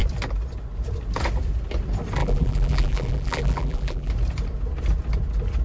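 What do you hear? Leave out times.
Cabin rumble of a 2018 Toyota 4Runner TRD Off-Road crawling over a rocky trail: its 4.0-litre V6 and tyres on rock, with frequent knocks and rattles.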